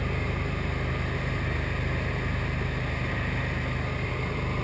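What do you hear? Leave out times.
SD1 Minisport ultralight aircraft's engine and propeller running steadily at constant power in cruising flight, an even, unchanging drone.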